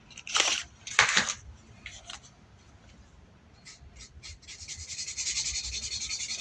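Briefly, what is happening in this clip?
Drawing on sketchbook paper.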